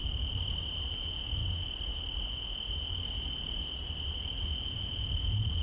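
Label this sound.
insects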